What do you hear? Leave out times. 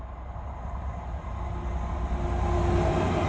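Class 66 diesel locomotive with its EMD two-stroke V12 rumbling low as it approaches.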